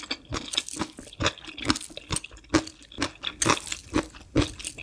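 Close-miked chewing of crunchy food, a steady run of sharp crunches about two to three a second.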